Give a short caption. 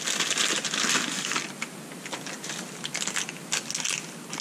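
A thin plastic bag crinkling and rustling in nitrile-gloved hands as a new piston pin is unwrapped. The rustling comes in irregular bouts.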